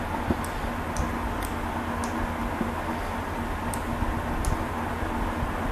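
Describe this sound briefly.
Light, scattered clicks from someone working a computer.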